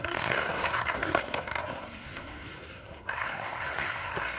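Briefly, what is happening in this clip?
Plastic toy trucks pushed and dragged over sandy dirt, giving intermittent rough scraping and gritty rolling noise that comes and goes in bursts. A few short vocal sounds are mixed in.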